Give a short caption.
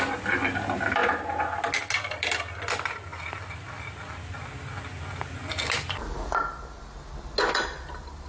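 Toy marbles and small toy vehicles rolling and clacking along a wooden marble-run track, with scattered sharp clicks.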